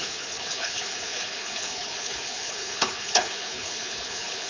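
Vegetables sizzling in a hot pan while being stirred and scraped with a spatula. Two sharp knocks of the spatula against the pan come close together about three seconds in.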